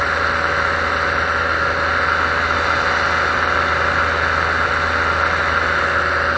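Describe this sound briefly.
Paramotor engine and propeller running steadily at cruise power in level flight.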